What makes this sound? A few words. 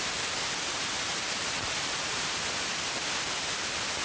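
TV static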